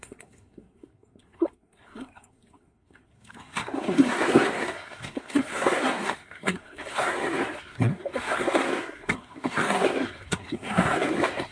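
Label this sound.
water splashing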